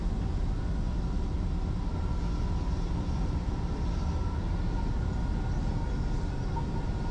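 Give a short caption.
MRT Line 3 light-rail train pulling out and running.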